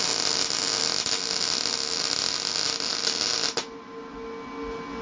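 Wire-feed welding arc on 1-inch square steel tubing from a Lincoln Electric 210MP welder: a loud, steady crackle that cuts off sharply nearly four seconds in, leaving a quieter steady hum.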